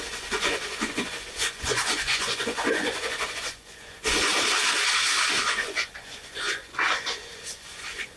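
Paper tissue rubbing and rustling over a wet oil-painted canvas, with a louder rush of rustling noise lasting about a second and a half near the middle.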